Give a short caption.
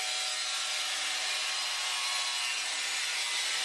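Angle grinder with a cut-off wheel cutting through sheet metal: a continuous loud grinding screech with a whining motor tone that wavers with the load.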